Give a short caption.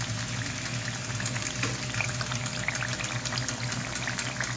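Sweet potato slices sizzling as they fry in oil and brown sugar in a pan, with a steady crackle.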